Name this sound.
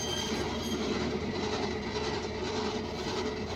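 band saw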